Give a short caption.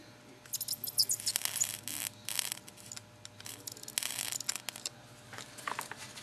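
Soldering iron tip drag-soldering the pins of a TSOP-44 SRAM chip, fed with solder wire: faint scratchy clicks and scrapes of the tip on the leads, with a steady low hum underneath.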